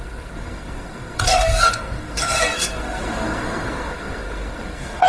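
Metal slotted spoon clinking against a cast iron Dutch oven and a plate as Brussels sprouts are scooped out: a few light clinks, then two sharp, louder knocks about half a second apart near the end.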